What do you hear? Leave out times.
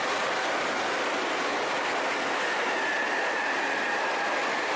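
Nankai Electric Railway commuter train passing through a station at speed without stopping, its wheels clattering over the rails.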